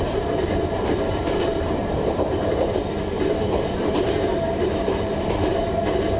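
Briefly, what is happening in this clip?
Inside an Ohmi Railway MoHa 220-series electric car running at a steady speed. Its nose-suspended (tsurikake) traction motors and gears give a steady whine over the running noise, with scattered clicks and rattles.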